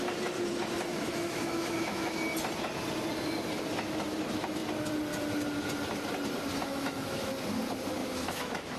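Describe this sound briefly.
JR West 283 series limited express train pulling into the platform and slowing to a stop.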